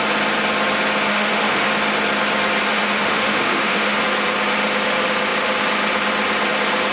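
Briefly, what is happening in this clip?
2010 Toyota Camry's 2GR-FE 3.5-litre V6 idling steadily shortly after a cold start.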